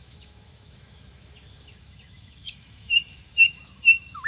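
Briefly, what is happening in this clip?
Birdsong.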